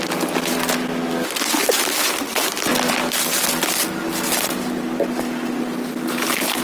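Dry leaf litter and twigs crunching and crackling in irregular bursts, busiest a couple of seconds in and again near the end, as someone picks their way through undergrowth and debris. A faint steady low hum sits underneath.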